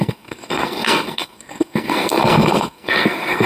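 Crinkling and rustling of a chocolate bar's paper-and-foil wrapper as a piece of the milk chocolate bar is broken off by hand, with a few sharp clicks among the rustles.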